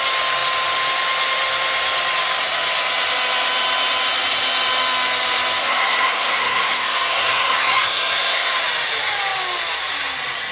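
Mafell LS103 chain mortiser running with a steady whine as its chain cuts a mortise in an oak beam. About eight and a half seconds in it is switched off, and the pitch falls as the motor spins down.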